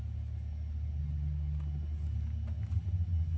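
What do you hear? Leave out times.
A steady low mechanical rumble.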